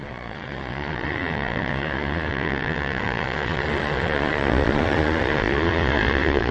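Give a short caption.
Twin rear-mounted turbofans of a Bombardier Global business jet at takeoff power during the takeoff roll.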